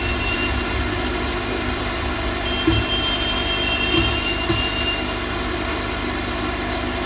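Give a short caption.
Steady mechanical drone, a low rumble with several steady hums laid over it, like a motor or fan running, broken by a few short clicks.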